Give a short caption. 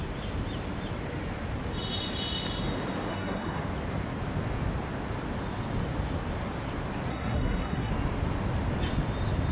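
Outdoor street noise.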